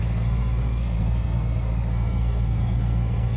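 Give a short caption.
Heavy diesel equipment engine running steadily.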